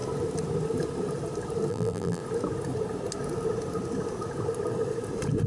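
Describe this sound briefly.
Scuba diver breathing through a regulator underwater.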